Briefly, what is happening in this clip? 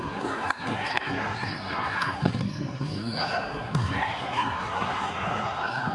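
Gym game noise: many voices of players and spectators talking and calling out over a basketball bouncing on the hardwood floor, with repeated short knocks.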